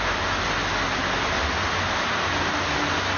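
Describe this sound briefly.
Heavy rain falling, a steady hiss.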